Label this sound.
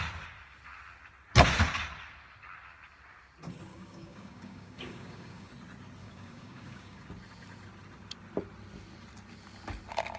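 gunshot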